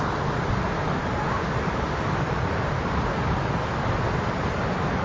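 Steady rush of a high, muddy forest stream pouring over a wide, low step of rapids.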